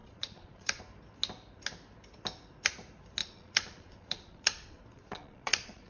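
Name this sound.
tufting gun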